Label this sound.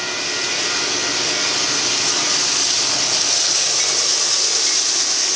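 freight train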